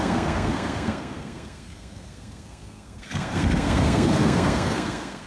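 Small waves washing onto the shore. One wash dies away over the first couple of seconds, and another surges in about three and a half seconds in, then draws back.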